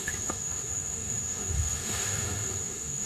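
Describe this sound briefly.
Insects shrilling in one steady high-pitched drone.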